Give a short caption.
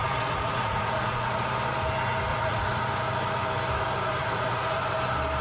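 Zetor Forterra HSX 130 tractor running steadily under load while pulling a Mascar Future Maxi M6 precision planter, heard from a car driving alongside, with a steady whine over the engine noise.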